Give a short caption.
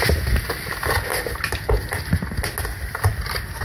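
Five-week-old kittens playing on foam floor mats: faint, irregular light taps, scuffs and claw scratches as they pounce and bat at a cardboard scratcher toy.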